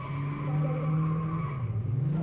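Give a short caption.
Nissan S14 Silvia drifting: its engine note rises and falls again and again as the throttle is worked through the slide.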